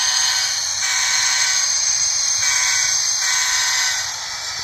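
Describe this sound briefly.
Bachmann N scale GP40 model diesel's onboard sound running as the locomotive pulls away: the diesel engine sound with a high whine that rises and falls.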